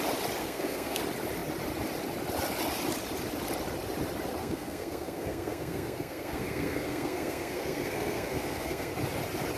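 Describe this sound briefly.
Sea surf breaking and washing over rocks in the shallows.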